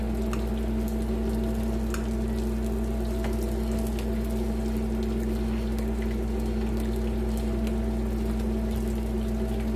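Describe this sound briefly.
Pork frying in a wok of oil, sizzling with scattered small pops, over a steady hum.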